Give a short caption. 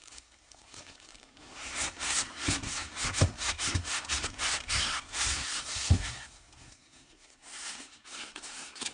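Unpacking noises: plastic wrapping and bags crackling and rustling, with polystyrene foam packing scraping and light knocks.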